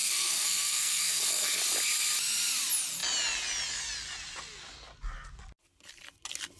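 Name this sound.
drill mixer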